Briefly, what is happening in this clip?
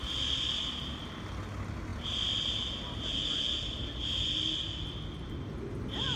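Building fire alarm sounding in the temporal-three pattern, the standard evacuation signal.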